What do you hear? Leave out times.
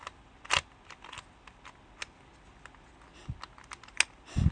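Ghost Cube twisty puzzle being turned by hand: irregular plastic clicks and clacks as its layers turn.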